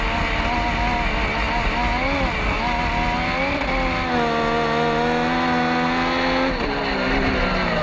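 Yamaha MT-09 three-cylinder motorcycle engine of a kartcross car running hard at racing revs, its pitch rising and dipping with the throttle. About halfway through it holds a high, steady note, then falls away over the last couple of seconds as the driver lifts off.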